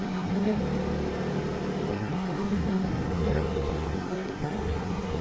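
Lamborghini Revuelto's 6.5-litre V12 engine running steadily, with slight swells in level but no sharp revving.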